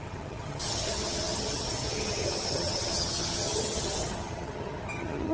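ScotRail Class 158 diesel multiple unit pulling out of the platform: a low engine rumble under a loud rushing hiss that starts about half a second in and cuts off abruptly about three and a half seconds in. Near the end an arriving train gives a short horn blast.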